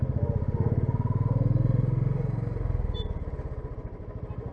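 Motorcycle engine running while riding, its rapid firing pulses loudest for the first few seconds and easing off about three seconds in.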